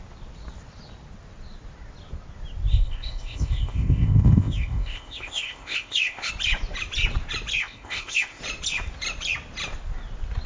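Small birds chirping in quick, short, high notes, busiest in the second half. A low rumble comes about two and a half to four and a half seconds in.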